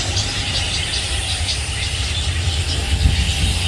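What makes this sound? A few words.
birds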